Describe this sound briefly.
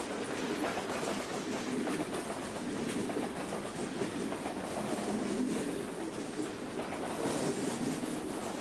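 Freight train rolling past at close range, a steady rumble with the clickety-clack of wheels over the rail joints.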